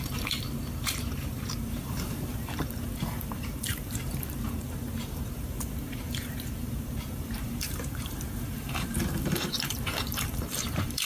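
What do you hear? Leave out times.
A person eating barbecued pork rib and long bean salad, heard close up: biting and chewing, with scattered sharp mouth clicks.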